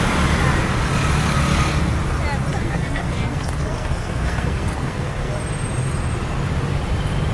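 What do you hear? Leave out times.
Street traffic from cars and motor scooters on the road alongside: a steady rumble of engines and tyres.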